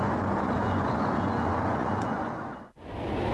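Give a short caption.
Railway sound track.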